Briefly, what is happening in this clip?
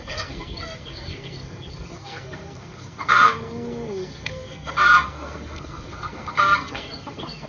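Chickens clucking.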